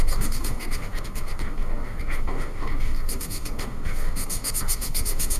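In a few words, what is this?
marker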